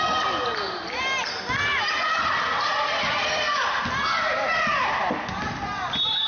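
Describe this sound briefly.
Live basketball game sound in a gym: the ball bouncing on the hardwood floor, sneakers squeaking and players and coaches calling out.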